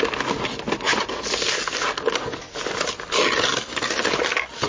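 Clear plastic blister packaging crinkling and crackling as a toy package is pulled open by hand, the cardboard backing rustling with it. The crackling comes in two louder spells, about one and a half seconds in and again from about three seconds in.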